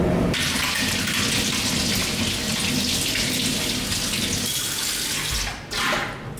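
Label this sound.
water tap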